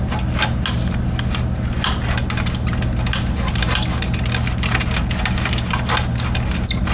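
Irregular small metallic clicks and scrapes as an aftermarket exhaust mid-pipe is twisted and worked into the stock muffler's slip joint by a gloved hand, over a steady low hum. The sharpest click comes about one and a half seconds in, with a few more near the end.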